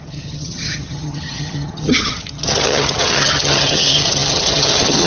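A film's soundtrack: a low steady rumble of ambience with faint rustling and scraping of clothing and shoes on concrete, one short tick a little past one and a half seconds in, growing louder and busier near the end.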